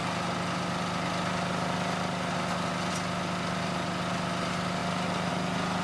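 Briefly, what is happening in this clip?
Coconut husk shredder driven by a small engine, running steadily as husk is fed in.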